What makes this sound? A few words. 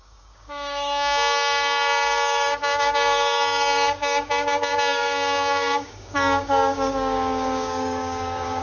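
train horn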